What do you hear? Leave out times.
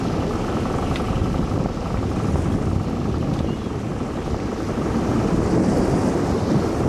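Wind buffeting the microphone: a rushing, rumbling noise that swells and eases in gusts.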